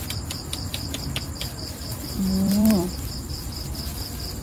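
Crickets chirping in a steady high pulsing rhythm, about five pulses a second, with a short low meow from a cat, rising at its end, about two and a half seconds in. A run of faint clicks sounds in the first second and a half.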